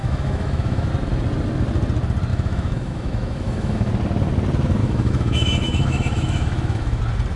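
Motorcycle engine running steadily as the bike rides along a street. About five seconds in, a high-pitched tone sounds for about a second.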